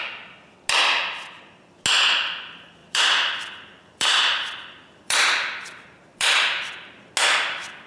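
Nine sharp blows about a second apart, each ringing briefly as it fades. They come from the steel head of a 3 lb hammer being struck down on the workbench to seat it on its new wooden handle.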